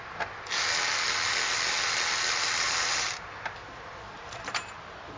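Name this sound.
electric ratchet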